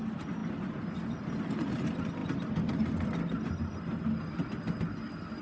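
Miniature railway train running along its track, heard from a passenger car: a steady low rumble of the wheels and locomotive, with occasional light clicks.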